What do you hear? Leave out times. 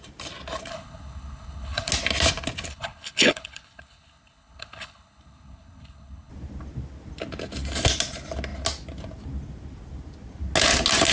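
Plastic wrapper of a Kyara Paki chocolate packet crinkling as it is handled and turned over in the hands.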